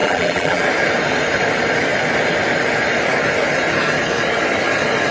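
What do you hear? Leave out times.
MAPP gas torch flame burning with a steady hiss while it heats a copper-to-brass valve joint for soft soldering.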